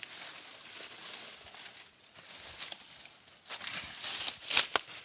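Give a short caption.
Dry corn stalks and leaves rustling and crackling in uneven spells as someone pushes through them on foot.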